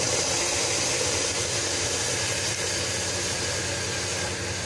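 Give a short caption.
Water poured into a hot aluminium pressure cooker of ghee-fried broken wheat, hissing and bubbling.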